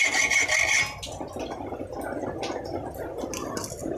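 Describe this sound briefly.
Hand tools handled at a steel bench vise: a hacksaw and a steel tape measure giving scattered rubbing, scraping and clicks.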